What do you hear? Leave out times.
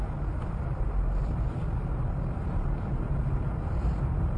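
Steady road and engine rumble inside a moving car's cabin, picked up by a dashcam microphone.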